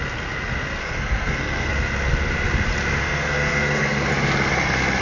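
Land Rover Defender 110's engine running as the 4x4 crawls closer through woodland ruts, growing steadily louder.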